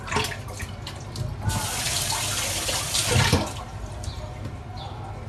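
Kitchen tap running into a steel sink for about two seconds while a spoon is rinsed under it, with a few light clicks and knocks just before the water starts.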